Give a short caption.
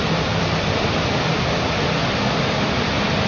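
River water pouring over a low concrete weir and churning below it: a steady rushing of falling water.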